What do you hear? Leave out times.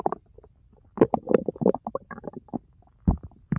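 Gurgling bowel sounds from the large intestine: irregular gurgles and short crackling pops.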